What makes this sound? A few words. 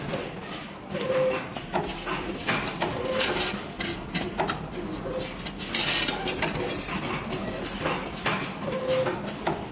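wire bending machine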